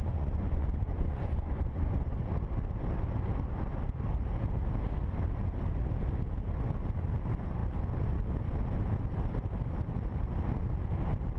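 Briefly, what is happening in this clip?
2008 Jeep Wrangler JK's 3.8-litre V6 running through a Flowmaster 40 Series exhaust, a steady low drone while cruising at an even speed, with road and wind noise.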